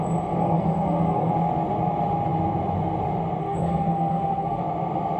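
Steady drone of the Bathara Kresna diesel railbus running slowly along the track, its engine and wheels on the rails heard from inside the passenger cabin.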